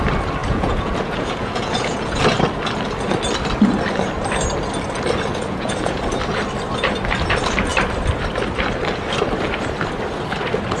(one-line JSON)
{"title": "Konsul-Smidt-Straße, Bremen, Germany - Jangling masts", "date": "2020-05-14 12:00:00", "description": "The jangling sounds of boat masts in the wind.", "latitude": "53.09", "longitude": "8.78", "altitude": "7", "timezone": "Europe/Berlin"}